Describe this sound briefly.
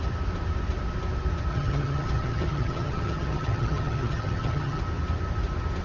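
Steady low rumble of a Mitsubishi Fuso Aero Ace bus heard from inside the cabin, engine and road noise under way, with a thin steady high whine.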